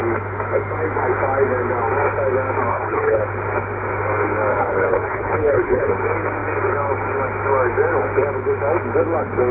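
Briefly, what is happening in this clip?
A distant station's voice coming over an Icom IC-7200 transceiver's speaker on 20-metre single sideband: thin, cut off in the highs and mixed with hiss and strong splatter from a nearby signal. A steady low hum runs underneath.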